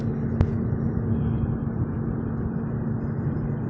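A vehicle engine idling steadily with a low hum. There is one sharp click about two thirds of a second in.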